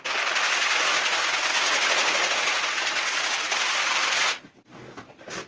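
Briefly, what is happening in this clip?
Stiff scrub brush scrubbing a wet, foamy rug, a rasping noise in runs of strokes with brief breaks.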